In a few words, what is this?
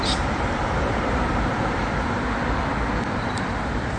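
traffic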